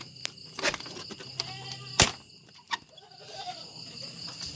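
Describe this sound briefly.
Metal barrel bolt on a wooden pen door being worked by hand: scattered clicks and rattles.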